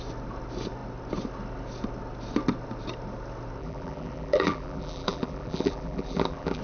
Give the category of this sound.
Sound effects > Objects / House appliances